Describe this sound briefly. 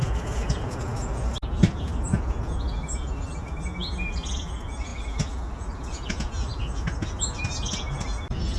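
Small birds chirping and singing.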